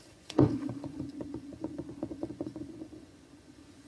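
A plastic glue bottle set down on a wooden tabletop with a single sharp knock about half a second in. It is followed by a couple of seconds of a faint steady low hum under soft, rapid little ticks.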